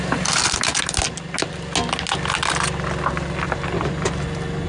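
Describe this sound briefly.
A car tyre rolls slowly over objects on asphalt and crushes them, in a series of separate crunching and cracking spells, the first a long crunch of a stack of crisp brown sticks. In between, a plastic bottle bursts under the wheel. A steady low hum runs beneath.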